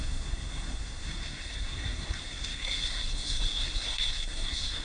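Spinning reel being cranked to bring in a hooked striped bass, with faint ticks from the reel over steady wind rumble on the microphone.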